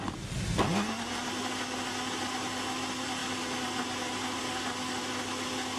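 Countertop blender puréeing tomatoes with no water added. The motor spins down at the start, restarts with a click about half a second in, and then runs at a steady pitch.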